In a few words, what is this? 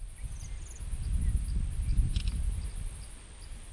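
insects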